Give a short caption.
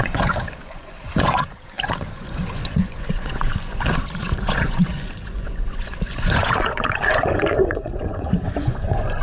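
Choppy sea water splashing and sloshing around a camera held at the surface, with gurgling each time it dips under.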